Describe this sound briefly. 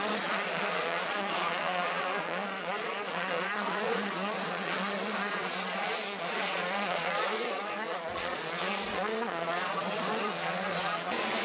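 A pack of motocross motorcycles racing, many engines revving up and down at once in a loud, continuous din.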